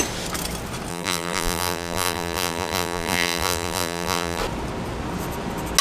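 Ratchet wrench clicking faintly and unevenly as it works the 13 mm bolts holding a rubber exhaust hanger on a steel exhaust muffler. About five and a half seconds in comes a short, loud burst of rapid metal clatter.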